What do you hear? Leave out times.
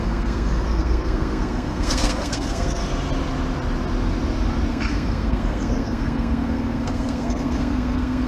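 Outdoor balcony ambience with short, high, downward bird chirps now and then and a few soft clicks.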